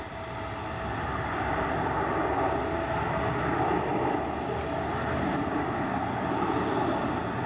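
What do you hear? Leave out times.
Jet engines of a Bombardier CRJ regional jet at taxi power.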